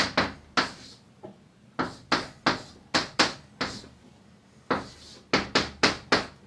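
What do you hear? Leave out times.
Chalk writing on a blackboard: a quick, irregular run of taps and short scraping strokes as each character is written.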